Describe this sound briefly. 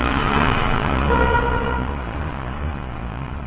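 Background traffic.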